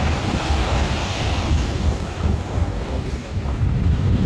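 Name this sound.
waves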